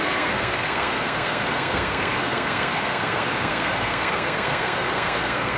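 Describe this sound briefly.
Heavy rain pouring down steadily, a dense even hiss.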